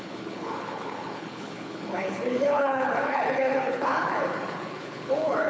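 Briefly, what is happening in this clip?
A woman's voice talking in short phrases with pauses, the words not made out.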